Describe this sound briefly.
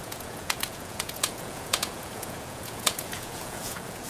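Wood fire crackling.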